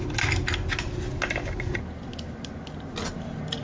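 Scattered light plastic clicks and taps of a Bosch 12 V drill battery pack's casing as its spring-loaded red release latches are fitted into place by hand.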